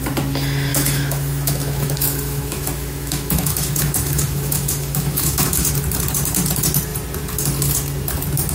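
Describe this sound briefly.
Typing on a computer keyboard: rapid, irregular key clicks, faint, over a steady low hum.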